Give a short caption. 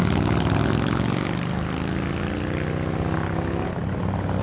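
Motorcycle engines riding through a hairpin bend, their pitch rising and falling as the bikes slow for the turn and accelerate out.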